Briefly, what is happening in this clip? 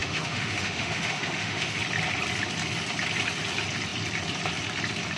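Whole tilapia frying in hot oil in a non-stick wok: a steady sizzle with fine crackling throughout.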